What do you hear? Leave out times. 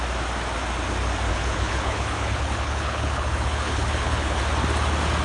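Steady outdoor background noise at the shore: a constant low rumble under an even hiss, with no distinct events.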